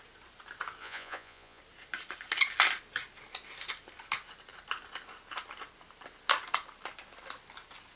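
Small clear plastic lure box and the little crankbait with it being handled: scattered light clicks, taps and rattles of hard plastic, loudest about three seconds in and again about six and a half seconds in.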